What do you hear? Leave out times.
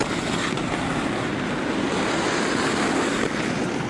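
Inline skate wheels rolling over rough street asphalt.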